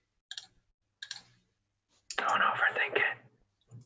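A person's faint, unintelligible voice in short hissy snatches, with a louder breathy stretch of about a second around the middle.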